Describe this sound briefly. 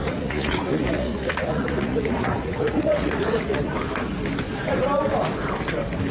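Indistinct chatter of many shoppers in a queue, with scattered sharp clicks and knocks.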